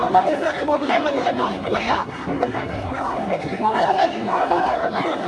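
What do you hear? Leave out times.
A packed crowd of protesters and police talking and shouting over one another: a loud, unbroken babble of many voices in an uproar.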